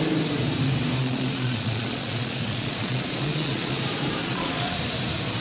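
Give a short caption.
L6036 quadcopter hovering.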